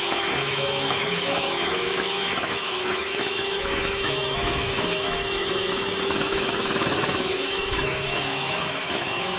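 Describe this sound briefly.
Electric hand mixer running steadily with its wire beaters whisking egg whites in a plastic bowl, a motor whine.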